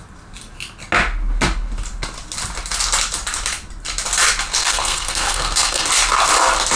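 Foil wrapper of a Bowman baseball card pack being torn open and crinkled by hand: a sharp crackle about a second in, then continuous irregular crinkling and tearing of the foil.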